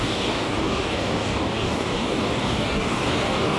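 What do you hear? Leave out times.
Ocean surf breaking and washing up a sandy beach, a steady rushing wash of waves.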